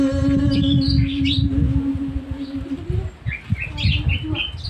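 A man's voice holds the long final note of a Gojri baint folk verse, a single steady pitch that stops about three seconds in. Small birds chirp around it, with a run of quick high chirps after the note ends.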